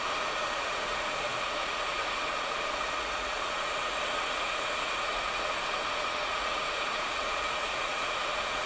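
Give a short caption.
Heat guns blowing hot air steadily onto a circuit board from above and below, a constant whir with a faint hum in it, while they heat the solder of the HDMI port to free it.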